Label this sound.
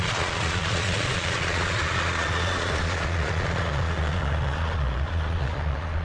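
jet engine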